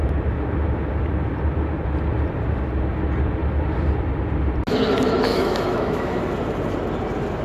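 Steady low rumble of a coach bus's engine and road noise heard from inside the passenger cabin. About four and a half seconds in, it cuts abruptly to the echoing crowd noise of a busy railway station hall.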